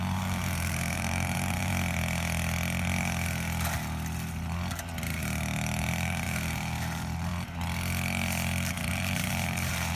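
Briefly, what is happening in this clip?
Petrol brush cutter engine running at cutting speed while it trims grass.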